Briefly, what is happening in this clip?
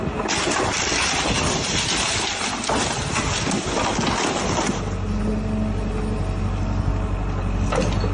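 Demolition excavator's grab tearing into a Plaxton President double-decker bus body, with crunching, tearing metal and scattered loud bangs.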